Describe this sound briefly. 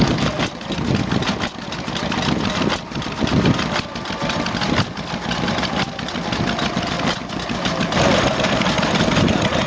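Vintage single-cylinder stationary engines running steadily.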